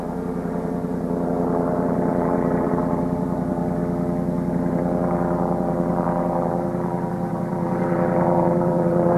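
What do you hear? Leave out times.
Twin-engine BK117 helicopter approaching, its rotor and engine drone growing steadily louder.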